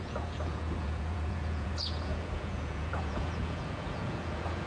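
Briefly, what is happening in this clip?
Diesel railcar engine running with a steady low drone as the JR West KiHa 40-series car approaches slowly.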